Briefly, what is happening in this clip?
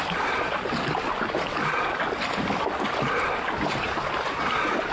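Paddle strokes and water rushing and splashing along a racing canoe at race pace.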